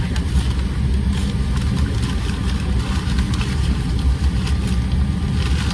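Steady low rumble inside the cabin of an Embraer E175 regional jet as it moves back from the gate.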